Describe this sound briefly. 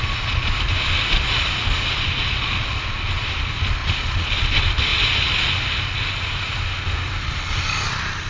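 Riding noise from a Yamaha NMAX scooter under way: steady wind buffeting on the microphone over the scooter's engine and road noise.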